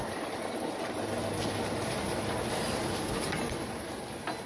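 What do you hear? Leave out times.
Steady rain falling around the van.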